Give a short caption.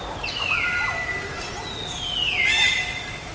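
A busy run of short, high-pitched animal calls from birds or macaques in the forest, one after another. Each call slides downward in pitch, and a faint steady drone runs underneath.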